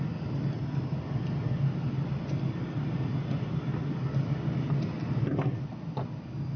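Steady low hum and rumble of workshop machinery, with a few faint clicks of hand tools on the metal stud welding gun about halfway through.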